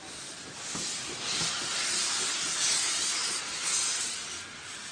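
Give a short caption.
Bagnall 0-4-0 saddle tank steam locomotive running slowly past.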